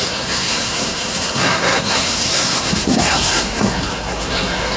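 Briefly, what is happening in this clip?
Flannel cloth scrubbing toothpaste back and forth over car paint to polish out light scratches, a soft rubbing of fabric on the panel.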